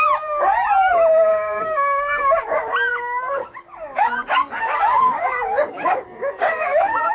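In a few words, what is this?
coyote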